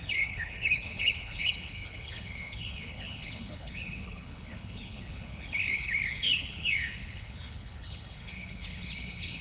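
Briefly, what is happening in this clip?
Birds chirping in clusters of short, high, quickly sweeping calls, over a steady low rumble.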